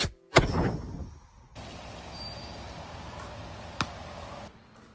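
Two sharp hits with a fading rush in the first second, then a steady background hiss. About four seconds in comes a single sharp knock of a basketball bouncing on an outdoor hard court.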